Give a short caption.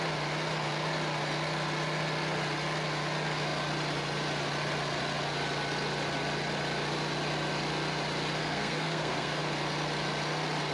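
Engine of a homemade all-terrain vehicle running at a steady pitch as it drives over snow, heard from the driver's seat.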